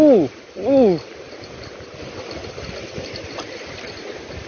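Two drawn-out excited vocal whoops, each rising then falling in pitch, right as a fish strikes the line; then sea water washing steadily against shore rocks.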